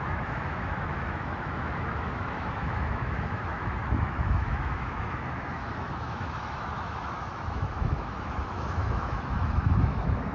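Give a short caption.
Diesel locomotive idling.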